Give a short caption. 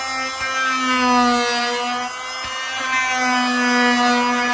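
Corded triangular detail sander running steadily as it sands the edge of a wooden door panel, its pitch wavering slightly under hand pressure.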